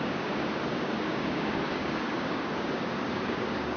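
Steady rushing street noise, an even hiss with no separate events.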